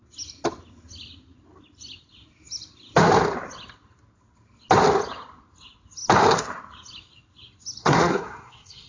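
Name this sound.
door impacts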